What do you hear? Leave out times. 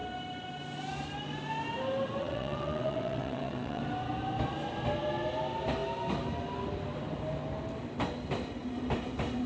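JR Kyushu 813 series electric train pulling away.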